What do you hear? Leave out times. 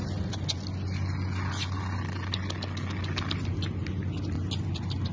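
A string mop's plastic handle dragging and ticking over asphalt as a puppy carries the mop along, with many light irregular ticks. A steady low hum runs underneath.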